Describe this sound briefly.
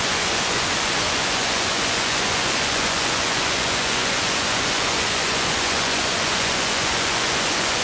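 Steady hiss of static from an RTL-SDR receiver demodulating wideband FM with no station present: interstation noise as it is tuned across empty frequencies. The hiss is even and unbroken and sits mostly in the upper register.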